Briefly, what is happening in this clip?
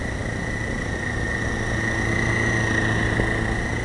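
Radio-controlled model helicopter flying close overhead: a steady high-pitched whine from its motor and rotor that wavers slightly as it passes, over a loud hiss.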